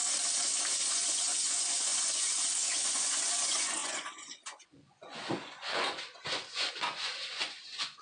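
Kitchen tap running into a sink as hands are washed, a steady rush of water that cuts off about three and a half seconds in. A few soft knocks and rubs follow.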